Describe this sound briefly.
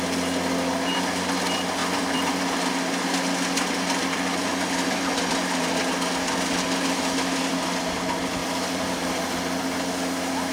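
Kubota combine harvester's diesel engine running steadily.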